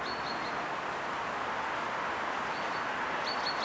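Small bird chirping: short high calls in quick groups of about three, once early and again near the end, over a steady background hiss.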